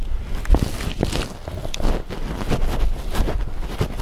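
Footsteps walking over grass, with wind buffeting the microphone as a low rumble; two sharper thuds about half a second apart near the start.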